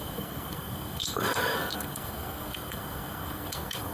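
Small metal hand tools working a screw and nut: scattered light clicks, with a louder click and a short scrape about a second in, as an M3 stainless screw and its locking nut are nipped up on a steel latch clasp.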